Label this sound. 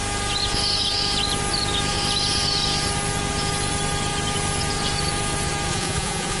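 bird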